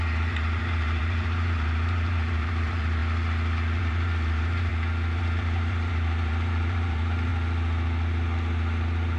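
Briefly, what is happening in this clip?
Ursus 1634 tractor's six-cylinder turbocharged Martin Diesel Z 8602.12 engine running steadily under load, pulling a disc harrow, through a straight-through stainless-steel exhaust pipe.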